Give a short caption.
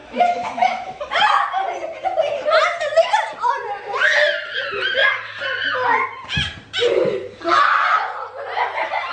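A group of children and adults laughing and shouting over one another during rough play.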